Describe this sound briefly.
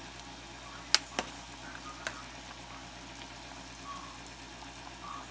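A saucepan of fish soup boiling on the stove, a steady low bubbling, with four sharp clinks against the pot.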